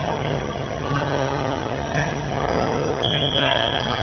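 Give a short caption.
A volleyball being struck and bouncing on a hardwood gym floor.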